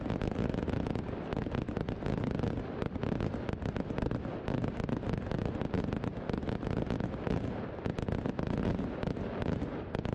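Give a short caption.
Aerial fireworks shells bursting in a rapid, unbroken barrage of bangs, many overlapping at once.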